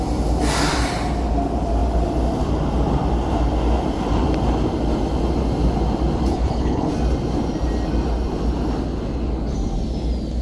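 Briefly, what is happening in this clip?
Keikyu N1000 series electric train heard from inside the car, running underground.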